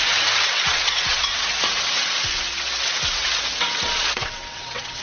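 Food frying in a hot pan with a loud, steady sizzle while it is stirred; the sizzle drops away sharply about four seconds in.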